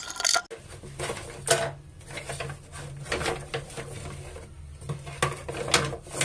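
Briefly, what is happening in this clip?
Wooden and bamboo cooking utensils clacking against each other and a glass bowl as they are scrubbed in soapy water, with irregular sharp knocks.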